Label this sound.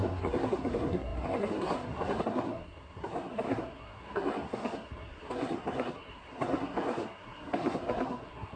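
train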